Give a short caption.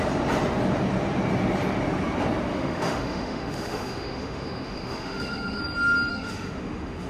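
A New York City subway train moving away and fading, its wheels clicking over rail joints.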